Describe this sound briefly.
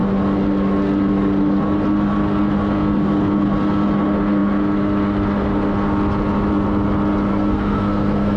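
Jet ski engine running at a steady cruise.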